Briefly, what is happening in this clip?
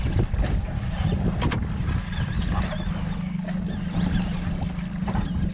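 Wind rumbling on the microphone aboard a small boat at sea, with sea water lapping around the hull.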